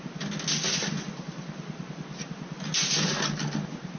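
Plastic parts sprues from a Walthers bascule bridge kit rattling and scraping against one another and the cardboard box as they are handled and lifted out. It comes in two short bursts, about half a second in and again about three seconds in, over a faint steady hum.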